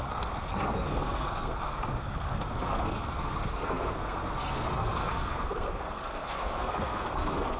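Kayak paddle strokes dipping and splashing in the sea as an inflatable kayak is paddled along, over a steady low rumble of wind on the microphone.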